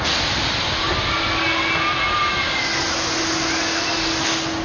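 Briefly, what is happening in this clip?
Rushing wind and motion noise on a phone microphone riding a spinning amusement ride, over a steady low hum.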